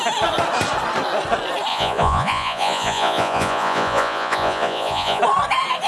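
A group of people laughing over a person's playful vocal sounds, with short rising-and-falling cries throughout.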